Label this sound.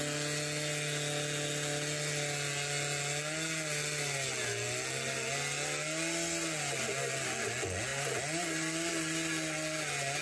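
chainsaw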